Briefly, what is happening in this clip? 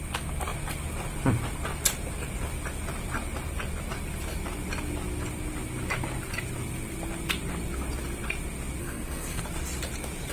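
Close-miked eating sounds: many small, wet mouth clicks and smacks as a man chews a mouthful of rice and noodles, over a steady low hum.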